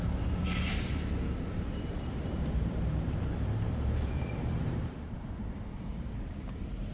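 A vehicle's steady low rumble, with a short burst of hiss about half a second in and the level dropping a little about five seconds in.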